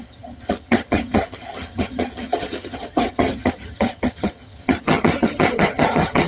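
Pencil scratching on sketchbook paper in quick short strokes. The strokes come faster and louder about four and a half seconds in.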